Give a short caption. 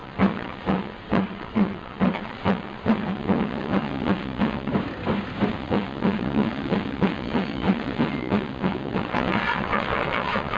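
LMS Black Five two-cylinder 4-6-0 steam locomotive 44767 heard from its own footplate as it pulls away.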